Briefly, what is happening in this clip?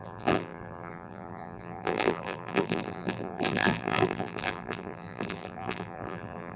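Sheet-metal lid of a steel electrical control box clicking and clanking against the enclosure as it is handled and fitted, in irregular knocks.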